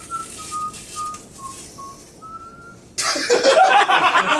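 A person whistling a short tune of about seven separate notes. About three seconds in, a sudden loud burst of noise cuts in and drowns it out.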